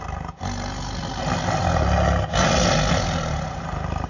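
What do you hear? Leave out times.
Large Presa Canario dog growling and snarling in protection training, in several short stretches split by abrupt breaks.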